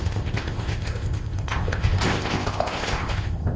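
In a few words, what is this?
plastic bag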